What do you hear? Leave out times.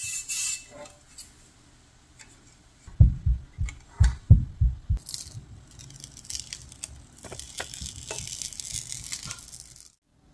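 Hands working a plastic paper towel holder bar and its double-sided mounting tape on a countertop.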